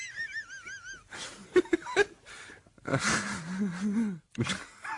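A man's helpless laughing fit. A high, wavering squeal of laughter breaks off after about a second. Gasping breaths follow, then a lower, shaking laugh that lasts over a second near the end.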